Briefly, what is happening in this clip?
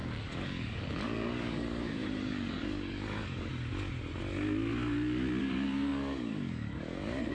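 2019 Husqvarna FC350, a 350cc single-cylinder four-stroke motocross bike, being ridden, its engine revving up and falling back again and again as the throttle is worked. The rider is holding it in third gear and not pushing it yet.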